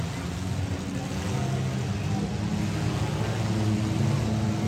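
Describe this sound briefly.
Several compact cars' engines running and revving together, a dense, steady engine noise from the pack of derby cars pushing against each other.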